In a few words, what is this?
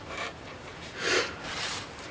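onions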